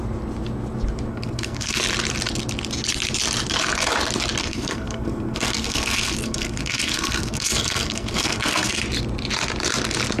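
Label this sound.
foil wrapper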